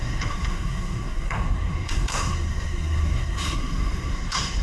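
Several sharp metal clinks and clanks as safety guards and fittings are handled and set onto a crankshaft balancing machine, the loudest near the end, over a steady low hum.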